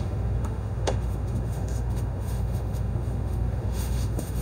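Pastry brush dabbing and brushing beaten egg wash over a raw pie crust and dipping into a small glass of egg: faint soft brushing, with a light click about a second in, over a steady low hum.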